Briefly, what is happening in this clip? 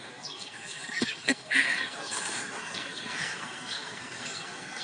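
Small birds chirping on and off in the background, with a few sharp taps.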